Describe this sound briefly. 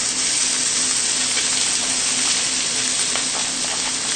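Chicken wings sizzling in oil in a frying pan, a steady hiss, with a few light clicks as more pieces are laid in with chopsticks.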